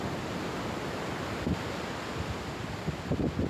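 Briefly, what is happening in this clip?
Ocean surf washing onto a sandy beach, a steady roar of breaking waves, with wind buffeting the microphone in uneven gusts.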